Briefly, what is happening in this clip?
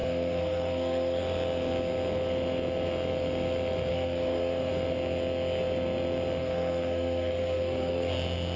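A paramotor's two-stroke Yamaha RD 135 engine and propeller running at a steady cruising throttle in flight, a constant drone with an unchanging pitch.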